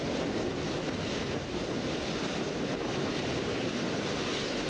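Soyuz-U rocket engines during ascent, a loud, steady, even rushing noise with no distinct tones.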